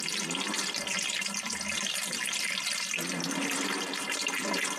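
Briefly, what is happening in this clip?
Antifreeze pouring in a steady trickling stream from a plastic gallon jug into a disconnected exhaust hose on a Volvo Penta 5.7GSi boat engine, filling the exhaust to displace the water for winterization.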